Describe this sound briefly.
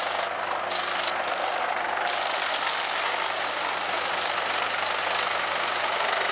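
Planalto P 180 MST mobile wood chipper running steadily at work. Its engine and chipping make a continuous loud mechanical drone while chips pour off the discharge conveyor into a truck.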